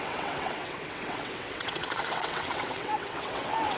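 Water splashing and lapping as two dogs swim, a chow chow and a dachshund, with a spell of sharper splashing crackles about two seconds in.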